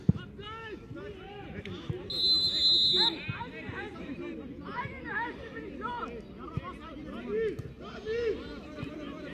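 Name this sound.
whistle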